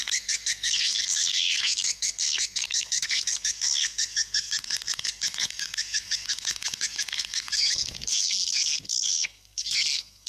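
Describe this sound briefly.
Swiftlet-house lure call: dense, rapid chirping and twittering of swiftlets, played to draw the birds into a nesting building.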